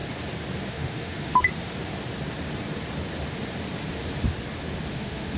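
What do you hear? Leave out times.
Steady rush of water spilling over a small concrete weir into a creek pool, with a few brief high peeps and a light click or two on top.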